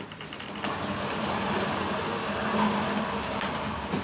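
A fabric sofa being pushed across a wooden floor: a steady scraping noise that starts about a second in and runs on, with one sharp click near the end.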